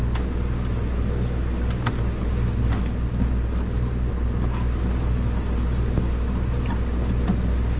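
A steady low hum, with a few scattered light clicks and taps of hand tools and fasteners being handled at the throttle body.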